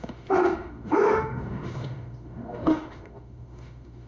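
A dog barking three times in the room: a first bark about half a second in, a louder one about a second in, and a weaker one near three seconds.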